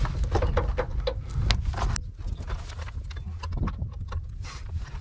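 Hand ratchet being worked on a truck's motor mount bolt: irregular metallic clicks and knocks over a steady low rumble.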